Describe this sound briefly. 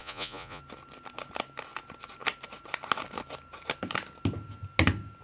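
Scissors snipping across the top of a crinkly plastic-foil LEGO minifigure blind bag, with the bag crackling as it is handled.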